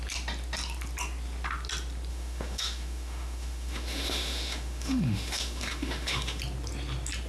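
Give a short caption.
Close-miked mouth sounds of a man chewing a mouthful of burrito.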